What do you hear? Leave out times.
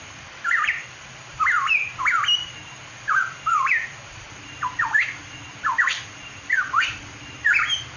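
Hooded pitohui calling: a quick series of short notes sweeping up and down in pitch, over a faint steady hiss.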